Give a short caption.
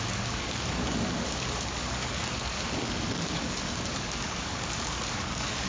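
Heavy rain pouring steadily onto tiled and paved ground in a downpour, splashing on the wet paving.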